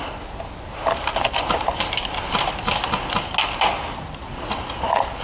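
An irregular run of small, sharp clicks and taps, densest in the middle, with one louder click about four and a half seconds in.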